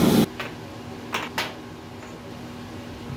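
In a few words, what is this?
orbital sander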